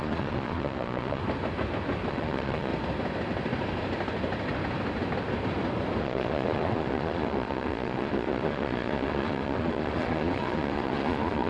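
BNSF freight train rolling past, a steady rumble of wheels on rail.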